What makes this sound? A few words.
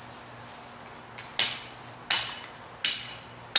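hammer blows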